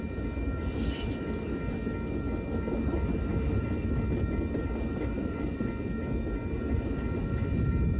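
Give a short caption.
Amtrak Superliner bi-level passenger cars rolling past over a grade crossing, their wheels rumbling and clattering on the rails, while the crossing's warning bell rings steadily.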